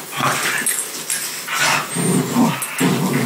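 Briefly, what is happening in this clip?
Two poodles growling as they tug at a blanket between them, with scuffling and rustling of the blanket.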